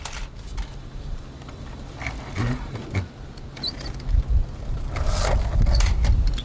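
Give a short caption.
Small toy cars handled on a wooden tabletop: wheels rumbling as they roll across the boards, with scattered clicks and knocks of plastic and die-cast bodies being set down and bumping together.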